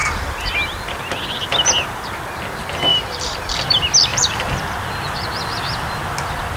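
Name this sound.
birds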